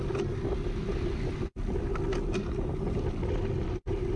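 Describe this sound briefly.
Wind buffeting and road rumble on a bicycle-mounted action camera while riding on tarmac, a dense steady rush.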